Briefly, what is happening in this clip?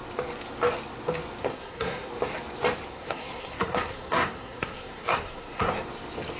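Slotted wooden spatula stirring and scraping a nonstick wok.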